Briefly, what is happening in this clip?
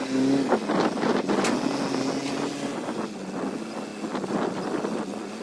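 Tractor engine running and revving up and down several times as the tractor's front loader moves a long beam, with a few sharp knocks in between.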